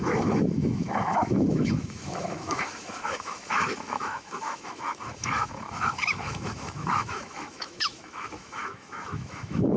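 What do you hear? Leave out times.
Dogs play-fighting.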